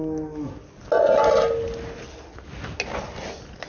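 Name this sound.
cow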